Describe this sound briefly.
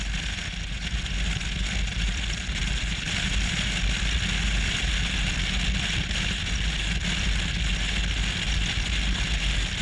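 Motorcycle riding at road speed: wind rushing over the camera mixed with a low rumble from the engine and tyres.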